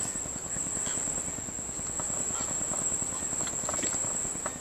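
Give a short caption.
Insects buzzing in one steady, high-pitched tone, with faint scattered clicks and knocks.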